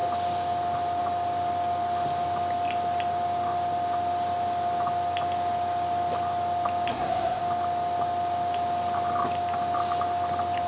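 A steady, high-pitched hum holding one pitch, with faint scattered ticks and rustles as a blanket and doll are handled.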